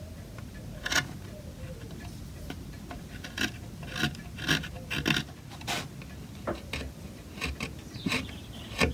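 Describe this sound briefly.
Small hand carving gouge cutting walnut.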